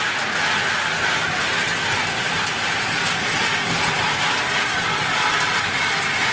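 Slow park train running, heard from inside its open wooden passenger car: a steady, unbroken running noise of the car and its wheels.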